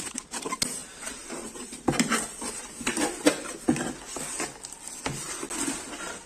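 A cardboard box being opened: a utility knife slits the packing tape, then the flaps are pulled open and plastic wrapping crinkles, giving an uneven run of scratches, crackles and rustles.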